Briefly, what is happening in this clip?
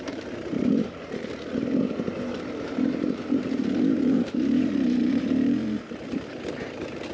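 Beta 300 RR two-stroke enduro motorcycle engine revving in repeated surges as the throttle is opened and shut again and again.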